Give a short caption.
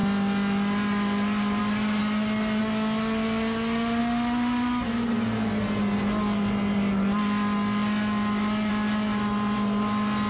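Race car engine at racing speed, heard from inside the cockpit.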